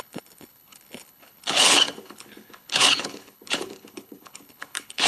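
Kobalt brushless hammer drill on speed 2 stalling with a 1.5-inch self-feed spade bit in wood: after a pause, the motor starts in three short bursts that stop almost at once, with scattered clicks between. The drill lacks the torque to turn the bit on this speed.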